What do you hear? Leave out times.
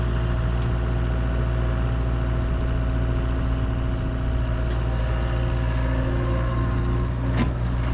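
Engine of heavy digging equipment running steadily, with a whine that shifts in pitch now and then and a few short knocks at intervals.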